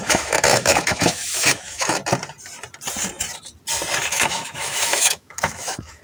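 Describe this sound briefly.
Hands working on a photocopier's scanner assembly, handling its plastic panels and cables: irregular scraping and rustling with sharp plastic clicks.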